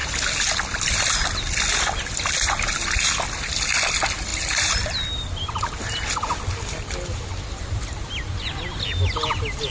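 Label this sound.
water splash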